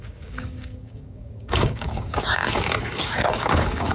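Page of a picture book being turned by hand: paper rustling and scraping, starting a little under two seconds in and lasting about two and a half seconds.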